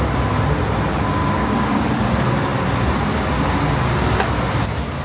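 Steady low rumble of air-conditioning ventilation, with a faint steady whine above it and a few light clicks.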